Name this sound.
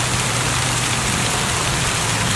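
leaves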